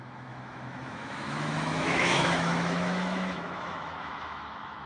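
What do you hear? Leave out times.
BMW 525d (F10) with a tuned 3.0-litre straight-six turbodiesel and straight-piped exhaust, passing by under throttle with its DPF regenerating.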